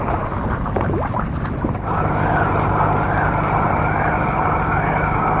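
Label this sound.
boat engine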